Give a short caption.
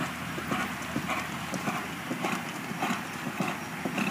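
A horse's hooves striking the dirt track in a steady rhythm of hoofbeats.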